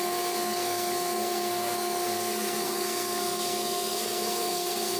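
Steady motor whine with an even pitched hum from a shop-built MechMate CNC router with its vacuum hold-down system running.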